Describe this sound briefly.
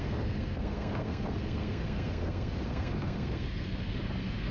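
Kawasaki Z900RS Cafe's inline-four engine running under way at steady revs, over heavy wind and road rush.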